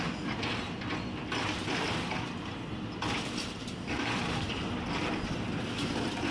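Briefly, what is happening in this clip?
JCB 3DX backhoe loader's diesel engine running under load as its rear bucket pushes into a collapsed concrete slab, with repeated sharp cracks and knocks of breaking concrete and rebar.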